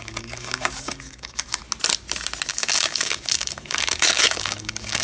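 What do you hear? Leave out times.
Plastic trading-card pack wrapper being torn open by hand and crinkling.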